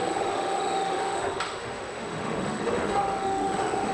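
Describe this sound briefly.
Farbal FM5D automatic film-wrapping machine running, its belt conveyor and wrapping head giving a steady mechanical hum.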